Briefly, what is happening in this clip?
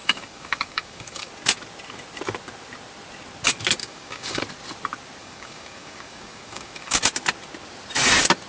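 Scattered clicks, taps and knocks as plywood cabinet panels are handled and bar clamps are set and tightened against them.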